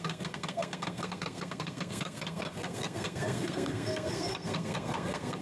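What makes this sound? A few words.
spatula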